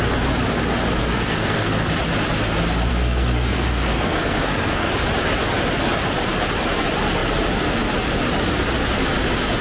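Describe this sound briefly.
Heavy rain pouring down steadily in a loud, even hiss, with a low rumble swelling and fading underneath at times.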